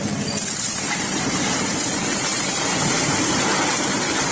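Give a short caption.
Rushing roar of floodwater in torrent, a swollen river in heavy rain, heard across several spliced clips.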